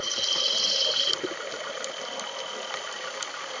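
Underwater ambience recorded from inside a camera housing: a steady hiss with scattered faint clicks. It opens on a sharp click, a high whine drops away about one and a half seconds in, and a lower rushing noise rises near the end.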